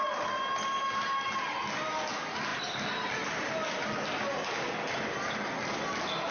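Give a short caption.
Handball game in a large sports hall: the ball bouncing on the wooden court and players' voices shouting, all echoing.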